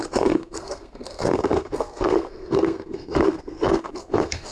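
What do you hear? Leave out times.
Crunching frozen rose-shaped ice treats.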